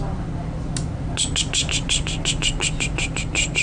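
Computer keyboard being typed on: one faint keystroke about a second in, then a quick run of about a dozen keystrokes, roughly five a second.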